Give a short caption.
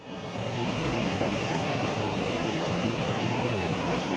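Swollen mountain river rushing over boulders.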